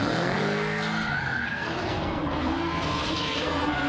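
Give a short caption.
Drift cars on track: their engines rev up and down over and over, rising and falling in pitch as they slide, with tyre squeal over the top.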